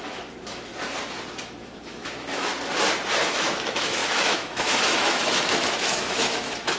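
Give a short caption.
Frozen chicken strips sizzling and crackling in hot oil in a wok as they are laid in a few at a time.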